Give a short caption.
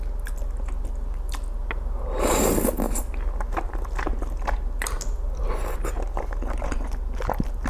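Close-up chewing of chewy wheat-flour tteokbokki rice cakes in sauce: steady wet mouth sounds and small clicks.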